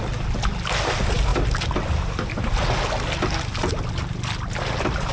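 Small fishing boat on rough sea: a steady low rumble with wind on the microphone, broken by irregular sharp knocks and splashes of water against the hull.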